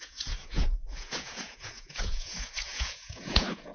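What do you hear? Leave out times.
Close-miked wet mouth sounds of a hard lollipop being sucked and licked into a binaural microphone: irregular smacks and clicks of lips and tongue on the candy.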